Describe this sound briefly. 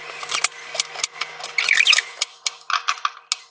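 Kitchen knife chopping a peeled yam on a plastic cutting board: a quick, uneven run of sharp knocks as the blade meets the board.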